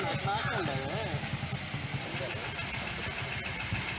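Motorcycle engine running at low revs, a steady low pulse of several beats a second, with faint voices over it in about the first second.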